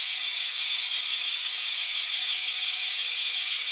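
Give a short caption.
A milling machine's end mill cutting a metal block, a steady high-pitched hiss from the cut.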